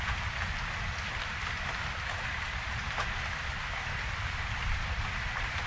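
Steady rain falling, with separate drops ticking close by every second or so. A low rumble sits underneath.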